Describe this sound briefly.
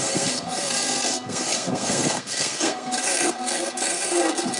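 A turning tool cutting into a spinning laminated wood blank on a wood lathe: a steady scraping hiss over the lathe's low hum.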